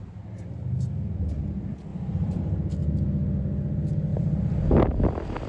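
Temperzone outdoor air-conditioning condensing units running: a steady low hum with a fine even throb, growing louder about half a second in. Near the end comes a brief loud rush of air on the microphone from the fan blowing up through the top guard.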